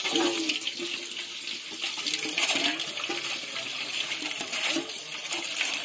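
Water sloshing and splashing in a large metal pot as a man rinses it out by hand.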